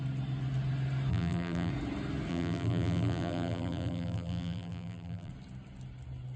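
An engine humming steadily at one low pitch, growing louder about two and a half seconds in and then fading toward the end.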